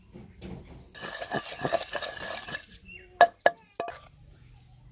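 Metal spoon scraping and stirring wet spice paste against the inside of a stone mortar, a gritty scrape lasting about a second and a half, then two sharp clinks of the spoon against the stone.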